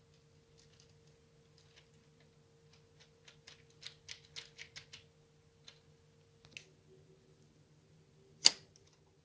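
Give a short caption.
Scattered clicks and light taps of LEGO Technic plastic parts being handled and pressed together.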